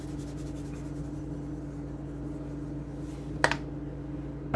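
Garlic powder shaken from a spice container into a pot, faint and scratchy. A steady low hum runs underneath, and two sharp clicks come near the end.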